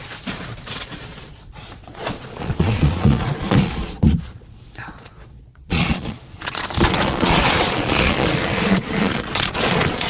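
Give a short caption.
Shipping box and its packaging being handled and opened: uneven bursts of scraping, rustling and tearing with pauses between them, and a few knocks.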